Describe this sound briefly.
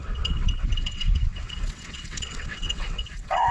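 Rabbit-hunting hounds baying while they run a rabbit on its scent.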